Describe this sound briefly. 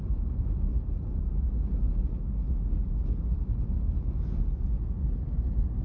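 Steady low rumble of a car's engine and tyres on the road, heard from inside the cabin while driving at a constant pace.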